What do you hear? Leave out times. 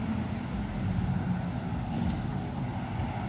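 Road traffic noise: a vehicle's engine running by, steady and low.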